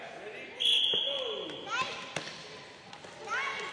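Basketballs bouncing on a court with sneakers squeaking, including one long high squeal about a second in, and voices in the background.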